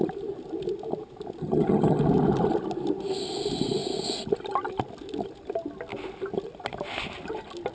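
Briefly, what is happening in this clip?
A scuba diver breathing underwater.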